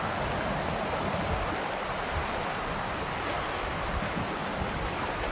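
River current running, a steady even rush of water.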